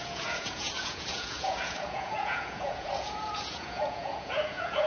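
Leashed boar-hunting dogs calling repeatedly in short, high yelps and whines as they strain toward the scent.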